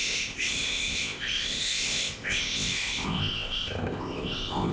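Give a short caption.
A litter of piglets squealing constantly while suckling at a sow, with lower pig grunting underneath.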